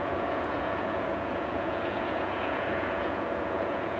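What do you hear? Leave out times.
Union Pacific coal train rolling away on curved track: a steady rumble of wheels on rail with a thin, steady tone held through it.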